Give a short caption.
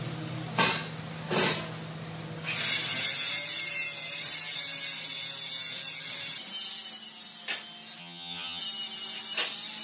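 Metal knocks and clatter as a steel frame is turned on its stand.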